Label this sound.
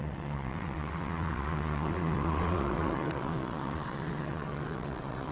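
vehicle engine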